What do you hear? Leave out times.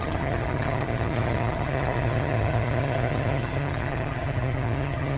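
KTM 390 Adventure's single-cylinder engine running at fairly steady, moderate revs as the bike is ridden along a dirt trail, with a few light clicks scattered through.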